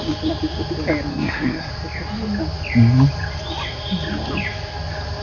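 Steady high-pitched insect drone with many short, quick chirps scattered through it, and faint voices that rise briefly about two and a half seconds in.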